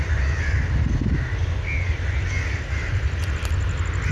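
Crows calling again and again over a steady low rumble.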